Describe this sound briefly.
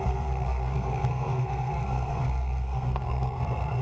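Loud, steady wind rush on a bicycle-mounted camera's microphone during a fast road-bike descent.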